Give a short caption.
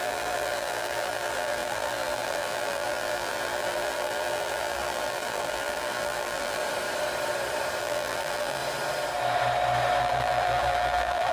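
Lyle drill grinder's motor running with a steady hum.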